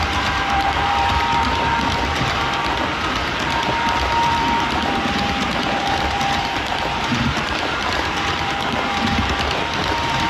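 H0-scale model locomotive running with its train of pocket wagons: a steady rolling noise of the small wheels on the track, with a faint motor whine that comes and goes.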